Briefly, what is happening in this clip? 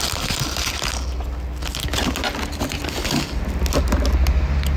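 Crinkling and rustling of something being handled, with many sharp little clicks.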